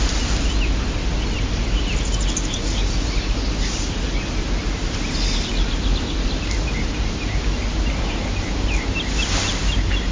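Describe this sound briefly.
Steady low ambient rumble with faint scattered chirps and a few brief soft rustles.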